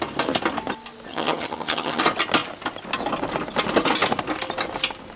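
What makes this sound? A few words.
hand cart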